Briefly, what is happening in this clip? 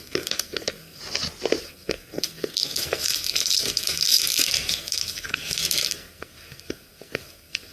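A child crunching and chewing two joined candy fizzers, close up.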